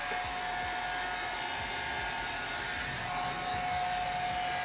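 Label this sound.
hair dryer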